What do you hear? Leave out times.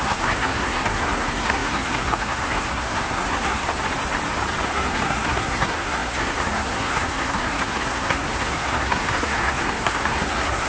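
A flash-flood torrent of muddy water rushing down a street: a dense, even rushing hiss that never lets up.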